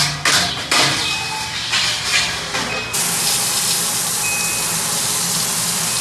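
Crushed malt pouring into the mash basket of a stainless steel electric brewing kettle, a steady rushing hiss that starts about two and a half seconds in: the grain being doughed into the hot mash water. Before it, a few sharp metal knocks and clanks as the basket is set in place.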